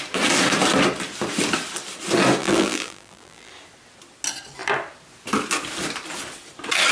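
A knife slitting the packing tape on a cardboard box, scraping and rasping, then after a short pause about two and a half seconds in, the cardboard flaps being pulled open and packaging rustling and crackling as hands reach inside.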